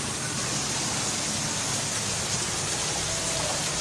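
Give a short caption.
Rain falling steadily onto a flooded yard and wet paving, a constant even hiss.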